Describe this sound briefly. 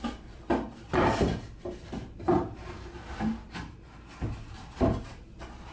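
A T1-11 plywood back panel knocking and scraping against a pallet-wood cabinet frame as it is pushed into the opening by hand to check its fit. Several sharp wooden knocks.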